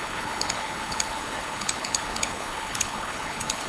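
Computer mouse clicking: about a dozen faint, sharp clicks at irregular intervals, some in quick pairs, over a faint steady high hum.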